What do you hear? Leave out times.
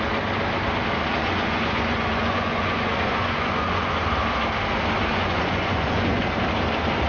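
Heavy truck diesel engine running steadily at low revs, from a DAF tractor unit moving at walking pace close by.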